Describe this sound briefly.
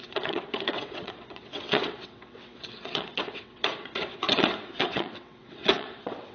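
Hands fitting a speaker into a motorcycle's plastic fairing.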